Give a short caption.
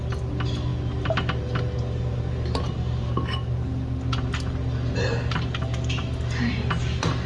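Metal spoon clicking and scraping in a glass bowl of marinade and tapping against foil as spice paste is spread over a whole red snapper.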